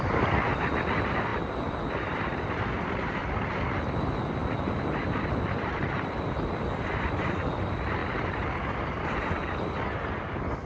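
Steady roar of wind and road noise heard from the open cargo bed of a Suzuki pickup driving through a road tunnel, with a faint steady high whine running through it. The roar drops off near the end as the pickup comes out of the tunnel.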